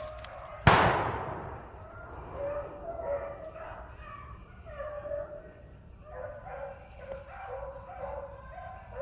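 A pack of beagles baying on a rabbit's trail, their bawls overlapping throughout. About half a second in, a single loud shotgun shot goes off and rings out briefly.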